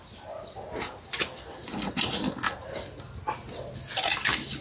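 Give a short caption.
Hand tool and fingers scraping and digging through potting soil around a desert rose's roots in a terracotta bonsai pot: a string of short, irregular crunching scrapes. The soil is being loosened so that the plant can be lifted higher in its pot.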